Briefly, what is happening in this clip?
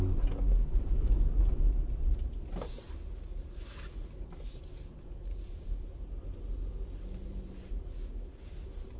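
Car engine and road noise heard from inside the cabin while driving slowly.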